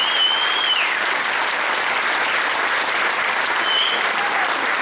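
Crowd of spectators applauding steadily, with a high wavering tone over it that slides down about a second in.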